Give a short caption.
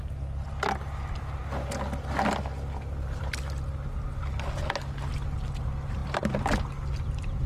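Hands splashing and scooping in shallow muddy water.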